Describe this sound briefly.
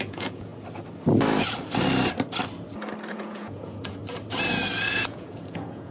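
Bosch cordless drill spinning a spring-loaded self-centering hinge drill bit, whirring in about five short bursts as it bores pilot holes for hinge screws, with clicks and knocks of handling between the bursts.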